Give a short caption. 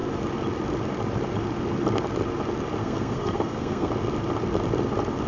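Steady, muffled drone of a Piper Cherokee light aircraft's engine and airflow, with no change in pitch.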